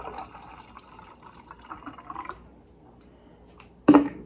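Iced coffee pouring from a bottle into a glass cup, the stream trailing off about two and a half seconds in. Near the end come two sharp knocks, the loudest sounds here.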